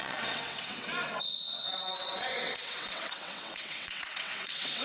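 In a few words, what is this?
basketball game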